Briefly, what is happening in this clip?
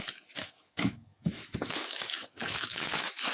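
Foil trading-card pack wrappers being handled and torn open by hand. A few sharp crackles come first.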